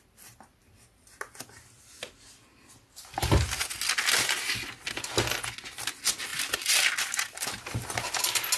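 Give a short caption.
Paper pages of a thick handmade junk journal being turned and handled: rustling and crinkling in two long stretches.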